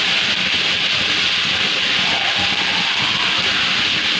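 Drumstick pieces, soaked cashews and onion sizzling in hot oil in a wok: a steady frying hiss.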